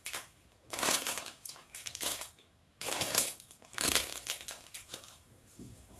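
Plastic packaging crinkling as it is handled, in about five short bursts over the first four and a half seconds, then quieter.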